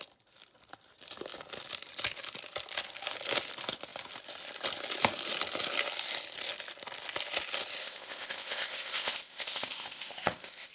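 Clear plastic shrink wrap crinkling and tearing as it is peeled off a plastic Blu-ray case, a dense crackle of many small clicks. It starts in earnest about a second in and dies down near the end.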